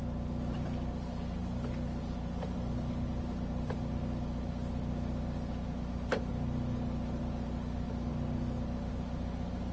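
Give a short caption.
Sewer jetter's engine running steadily with a low drone while it pumps water down the line.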